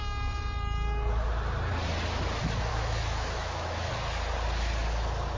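Train horn sounding for about a second and a half, then the loud rushing rumble of the train passing directly over.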